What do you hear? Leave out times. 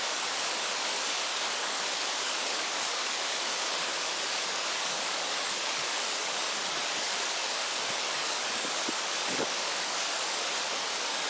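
Steady, even rush of a rocky mountain river's rapids, starting abruptly as the title card gives way.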